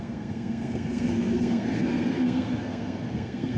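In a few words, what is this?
electric train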